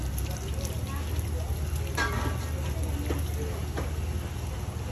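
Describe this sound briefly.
Open-air market background: indistinct voices of people around the stall over a steady low rumble.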